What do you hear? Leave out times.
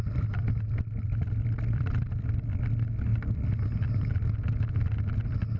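Mountain bike descending loose shale scree, heard from a bike-mounted action camera: a steady heavy rumble of wind and rolling on the microphone, with a constant rattle of tyres and stones crunching underneath.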